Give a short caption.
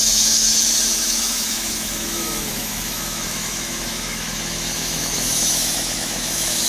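Engine of a large tractor-mounted snowblower running steadily under load while the blower throws snow.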